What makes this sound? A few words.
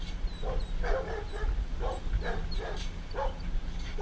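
dog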